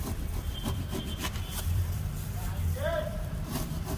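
A large knife saws through a crisp kataifi (shredded-pastry) roll filled with whole pistachios, in repeated crunching, rasping strokes against a plastic cutting board, over a steady low hum. A brief voice comes in near the end.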